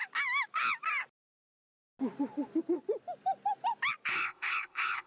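Chimpanzee pant-hoot calling: a run of high, arching screams breaks off suddenly about a second in, and after a short gap a new series begins with low hoots that climb in pitch and speed up into repeated high screaming calls.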